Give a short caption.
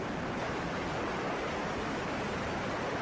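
Wind rushing over the microphone of a camera mounted on a moving motorcycle, a steady noise with no engine note standing out.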